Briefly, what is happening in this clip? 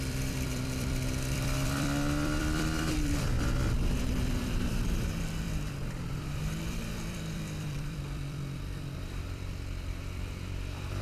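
Sport motorcycle engine heard from the rider's seat.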